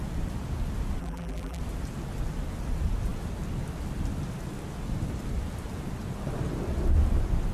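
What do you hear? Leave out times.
Thunderstorm: steady rain with thunder.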